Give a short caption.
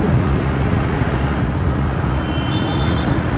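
Steady din of road traffic and heavy diesel machinery.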